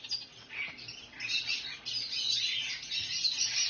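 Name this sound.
parakeet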